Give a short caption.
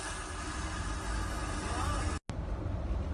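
Boeing 737 vacuum toilet flushing.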